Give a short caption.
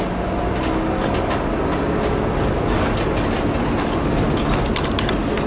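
Car engine and road noise heard from inside the cabin.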